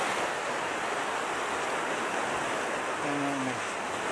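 Sea surf breaking and washing over shore rocks: a steady, loud rushing wash of water.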